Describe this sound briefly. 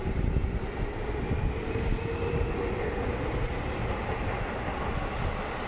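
Seibu 6000-series electric commuter train accelerating away from a station stop: its motor and inverter whine climbs slowly in pitch over the rumble of wheels on the rails.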